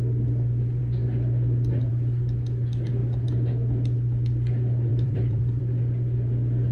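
A dishwasher running in the background: a steady low hum with a wash of noise over it. Faint, irregular clicks of computer keys come through over it.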